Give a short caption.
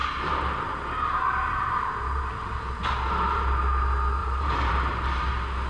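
Ice hockey rink during play at the far end.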